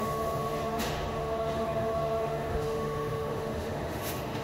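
A steady hum made of several held tones over a low rumble, with a couple of faint clicks about a second in and near the end.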